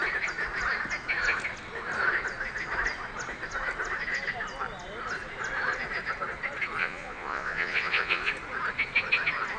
Croatia, Plitvička Jezera - frogs plitvička jezera national park
lots of frogs at a lake in plitviĉka jezera national park.